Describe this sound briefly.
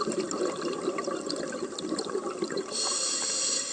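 Scuba diver breathing through a regulator underwater.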